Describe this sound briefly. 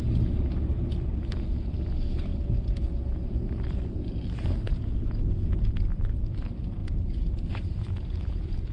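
Steady low rumble of engine and road noise inside a moving car's cabin.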